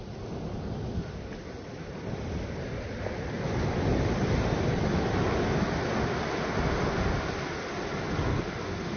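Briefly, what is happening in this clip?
Ocean surf breaking and washing over the shallows in a steady rush of foam.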